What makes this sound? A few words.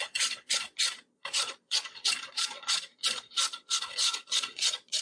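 ratchet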